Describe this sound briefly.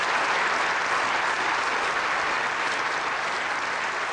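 Large theatre audience applauding steadily.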